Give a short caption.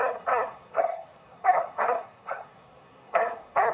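Border collie barking over and over, in quick runs of two to four barks separated by short pauses.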